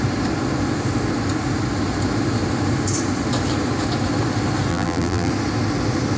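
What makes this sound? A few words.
excavator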